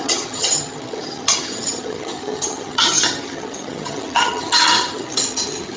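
Metal spoon scraping and clinking against a stainless-steel mesh strainer and the steel bowl beneath it, pressing ground mustard paste through the mesh. Irregular clinks and scrapes, the loudest a little before five seconds in.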